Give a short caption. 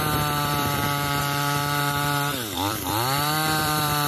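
Two-stroke chainsaw cutting lengthwise along an old coconut palm trunk at high revs.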